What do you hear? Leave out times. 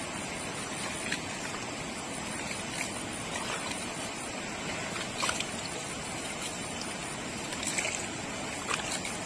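Steady rush of a fast-flowing river, with scattered sharp clicks and knocks of a knife blade chopping and splitting a fresh bamboo shoot into shreds.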